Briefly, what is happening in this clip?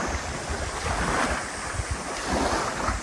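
Small lake waves lapping and washing onto a pebbly shore in a continuous, uneven wash, with wind buffeting the microphone in low rumbles.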